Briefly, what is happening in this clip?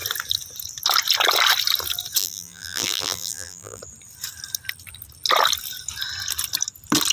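A hand plunging and groping in a water-filled mud hole: irregular wet squelches, splashes and sloshes of muddy water, coming in uneven bursts with short pauses between them and a couple of longer sloshes.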